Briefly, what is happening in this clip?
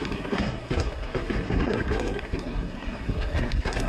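Mountain bike riding fast down a dirt trail: a steady rumble of tyres and rushing air, with frequent sharp clicks and rattles as the bike jolts over bumps.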